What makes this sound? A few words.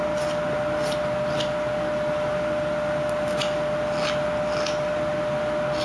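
carving knife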